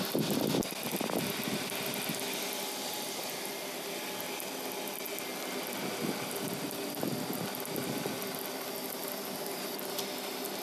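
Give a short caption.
Water pouring heavily into a plastic La Crosse rain gauge and splashing as it overflows and spills down its sides, a steady spattering rush.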